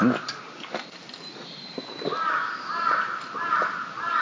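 A man gulping beer down in quick, loud swallows, about three gulps a second, starting about two seconds in.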